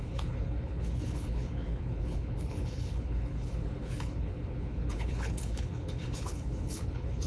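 Light rustling and scattered small clicks of a cardboard eyeshadow-palette box being opened and the palette handled, over a low steady hum.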